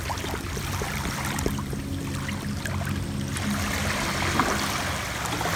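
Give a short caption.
Small lake waves washing against the shore.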